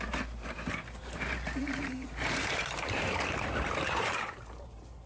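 Dry jumbo pasta shells rattling in their cardboard box, then poured out in a rush of about two seconds, clattering and splashing into a pot of boiling water. The water goes on bubbling quietly afterwards.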